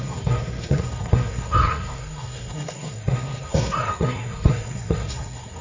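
Chickens clucking, with short chirping calls about one and a half and three and a half seconds in, over a run of knocks about twice a second.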